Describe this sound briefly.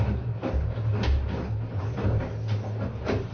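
LG Direct Drive front-loading washing machine tumbling a small load in its wash cycle: a steady low motor hum with irregular knocks and clatter as the laundry lifts and drops in the turning drum.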